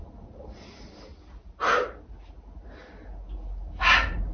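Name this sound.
breathing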